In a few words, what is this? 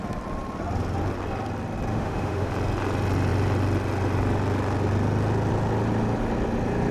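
ATV engine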